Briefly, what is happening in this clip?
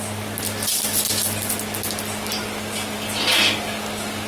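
Butter cookie dough being squeezed out of a piping bag onto parchment paper.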